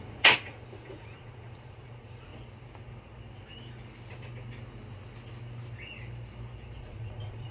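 One sharp click about half a second in, the loudest sound. It sits over a steady low hum and faint, high, short chirps.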